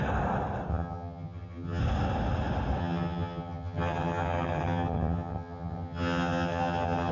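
Four loud rushes of breath-like noise, one after another, each about two seconds long and starting abruptly.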